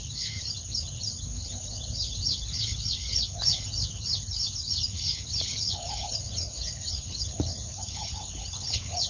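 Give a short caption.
Small birds chirping continuously in a fast, even, high-pitched rhythm, over a low rumble of wind on the microphone.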